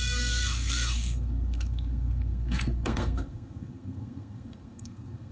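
Small electric precision screwdriver whirring for about a second and a half, its pitch dropping as the motor stops. A few sharp clicks follow about three seconds in, and a low background hum cuts off soon after.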